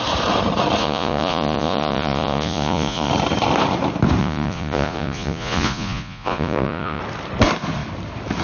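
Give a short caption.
Ground-level consumer fireworks going off: fountains hissing and crackling in swells, with several sharp bangs scattered through.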